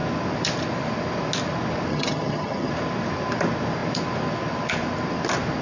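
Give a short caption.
Laptop teardown on a work table: scattered light clicks and taps from a small precision screwdriver on motherboard screws and from the board and copper heatsink being handled and set down. Under the clicks runs a steady background hiss with a faint steady whine.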